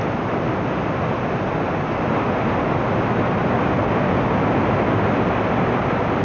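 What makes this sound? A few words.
helicopter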